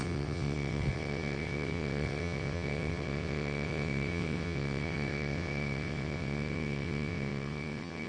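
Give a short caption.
Kirby Sentria II upright vacuum cleaner switched on.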